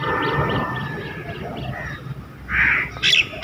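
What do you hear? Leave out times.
Birds calling outdoors.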